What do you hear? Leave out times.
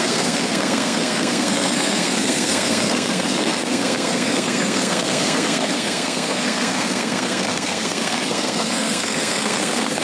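Steady rain falling, an even hiss without breaks.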